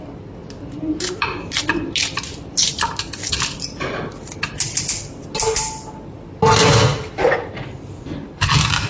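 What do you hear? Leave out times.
Repeated knocks and thuds while food is being prepared.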